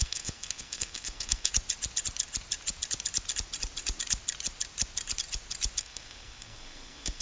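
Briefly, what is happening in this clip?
Barber's hair-cutting scissors snipping very fast right at a microphone.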